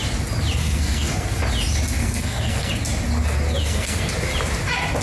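A run of short, high chirps, each falling in pitch, about two a second, with a louder, lower call that slides down near the end.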